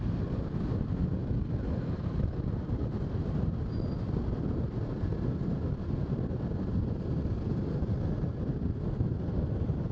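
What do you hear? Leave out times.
Steady low rumble of motorbike and car traffic, heard from a moving motorbike: engines running with road and wind noise on the microphone.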